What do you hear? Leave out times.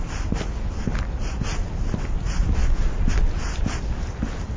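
Footsteps walking on a hard path, a run of short steps over a steady low rumble of wind on the microphone.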